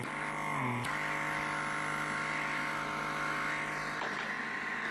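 Steady hum of a microdermabrasion wand's vacuum pump as its suction tip is worked over the nose, the pitch dipping briefly about a second in. Sharp clicks near the start and two lighter ones about four seconds in.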